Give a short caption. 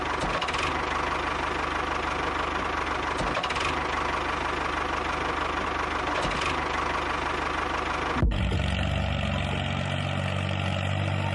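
Tractor engine running steadily.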